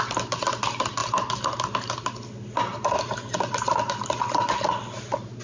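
A spoon stirring a drink in a plastic cup, clicking quickly and repeatedly against the sides. The stirring pauses briefly about two and a half seconds in, then goes on and stops shortly before the end.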